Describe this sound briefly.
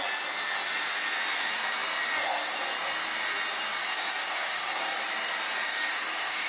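Electric rotary car polisher running with a foam pad on car paintwork, a steady high whine.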